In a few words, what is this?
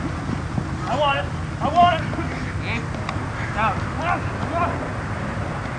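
shouting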